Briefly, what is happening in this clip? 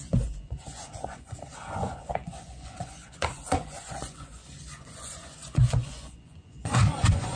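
Kitchen knife cutting a green apple on a plastic cutting board.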